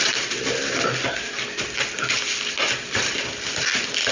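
Plastic bubble wrap being pulled and unwrapped by hand, crinkling and rustling irregularly, with a few sharp clicks.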